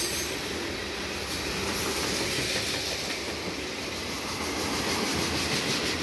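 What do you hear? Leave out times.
CSX freight train passing close by.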